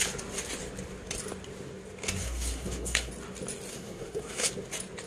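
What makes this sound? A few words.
onion skin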